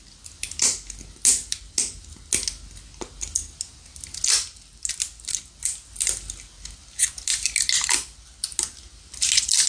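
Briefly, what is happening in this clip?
Small plastic containers being handled, opened and tipped out by hand.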